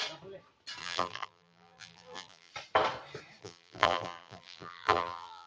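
Raw meat and bone being chopped on a wooden block: four heavy chops about a second apart in the second half, after a short scraping rustle near the start.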